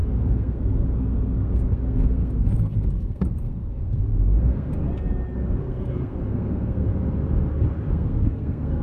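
Steady engine and road noise heard from inside a moving vehicle's cab, with a few light clicks and rattles.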